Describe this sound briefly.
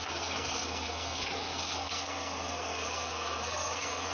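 Caterpillar 320C hydraulic excavator's diesel engine running steadily under load, with scattered sharp knocks and cracks as it works through the brush.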